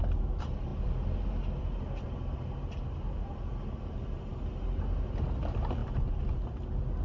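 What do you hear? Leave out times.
A car driving slowly, heard from inside the cabin: a steady low rumble of engine and road noise.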